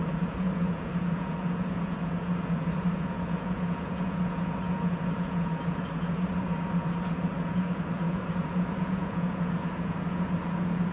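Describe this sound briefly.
Sapporo Municipal Subway Tozai Line 8000-series train running steadily between stations, heard from inside the car: the even rolling hum of a rubber-tyred metro, with a faint steady high tone over it.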